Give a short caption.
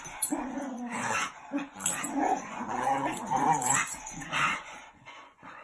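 Two dogs play-fighting, growling at each other in uneven bursts with the odd yip.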